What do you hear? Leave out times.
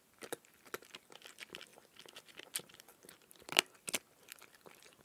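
A cat chewing dry kibble.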